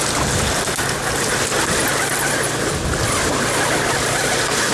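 Small electric RC truck motor and gears whining steadily as an Axial Wraith pulls on a tow strap to recover an overturned crawler, with a few faint clicks.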